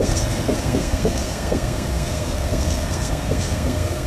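Whiteboard marker squeaking faintly on a whiteboard in a series of short strokes as a hand writes.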